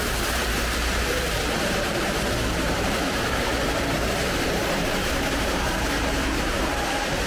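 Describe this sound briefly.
Steady rushing noise with a deep low rumble underneath, unchanging throughout, without distinct events.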